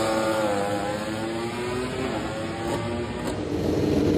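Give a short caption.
Several MotoGP race bikes' 1000 cc four-cylinder engines held at high revs for practice starts, their pitches rising and falling against each other.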